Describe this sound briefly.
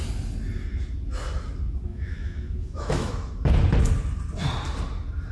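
A man breathing hard between exercises, with repeated heavy breaths.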